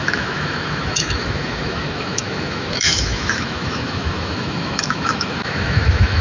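Sparse light clicks and taps from an LED driver box and its wires being handled in an opened LED street-light housing, the loudest about three seconds in. A faint low rumble starts near the end.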